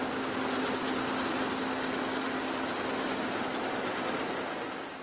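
Claas Lexion 670 TT combine harvester running while threshing wheat: a loud, even machine rush with a steady hum, fading out near the end.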